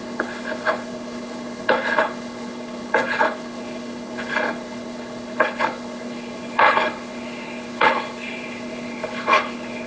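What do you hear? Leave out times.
A kitchen knife slicing smoked sausage on a wooden cutting board.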